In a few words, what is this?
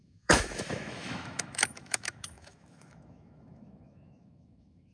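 rifle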